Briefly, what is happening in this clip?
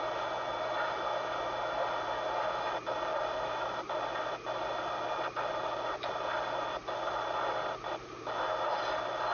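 Video monitor's speaker relaying the bedroom.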